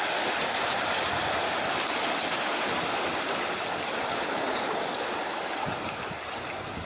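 Steady rushing noise of wind and sea water, with no distinct engine tone, easing off a little over the last few seconds.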